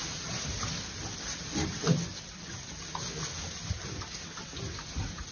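Pigs eating bread: short low grunts and chewing noises scattered at irregular moments, one more pitched grunt about one and a half seconds in.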